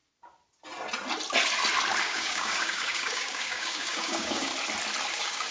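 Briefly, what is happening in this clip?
Elongated toilet with a 1.6-gallon-per-flush Peerless Pottery tank flushing. After a few faint knocks.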